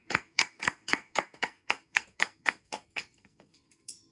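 Hand clapping in a steady rhythm, about four claps a second, fading out after about three seconds. Near the end comes a single sharp click with a short, high metallic ring.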